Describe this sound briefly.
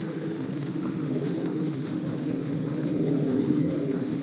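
Insects calling in a grassy field: a steady high-pitched chorus.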